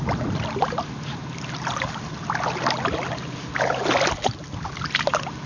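Shallow sea water splashing and gurgling close to the microphone, in irregular bursts.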